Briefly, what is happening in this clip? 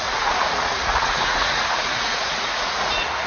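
Steady seaside wind: an even rushing noise, with an uneven low rumble of wind buffeting the phone's microphone.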